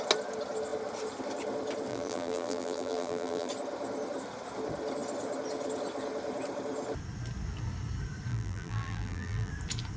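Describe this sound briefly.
A steady mechanical hum with a few sharp clicks.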